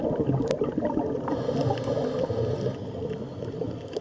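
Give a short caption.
Underwater water sound, gurgling and bubbling with many small clicks.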